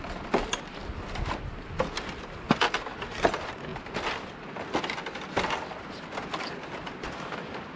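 Footsteps on a bamboo walkway: bamboo poles knocking and clicking irregularly underfoot, a few sharper knocks standing out.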